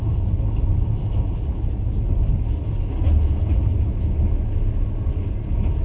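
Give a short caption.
Passenger train running at speed: a steady low rumble of the carriage and its wheels on the rails.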